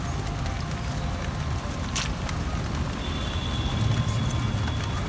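A wet cast net being handled in mud: rustling and crackling with scattered clicks and one sharper click a little over two seconds in, over a low rumble. A thin steady high tone comes in about three seconds in and lasts under two seconds.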